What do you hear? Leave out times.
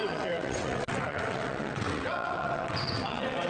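A basketball bouncing on a hardwood gym floor during play, with short high sneaker squeaks. Players' voices call out indistinctly, and the big gym makes everything echo.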